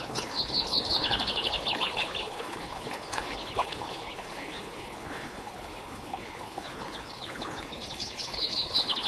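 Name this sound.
songbird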